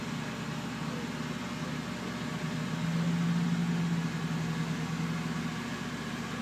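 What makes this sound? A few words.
car engine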